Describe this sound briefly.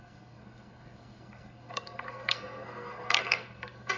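A steel ball rolling down a wooden roller-coaster track, clicking and knocking against the wooden stick rails as it zig-zags down the plywood slopes.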